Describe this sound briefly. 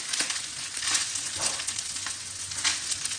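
Fried rice being stirred in a stainless steel wok with a wooden spatula.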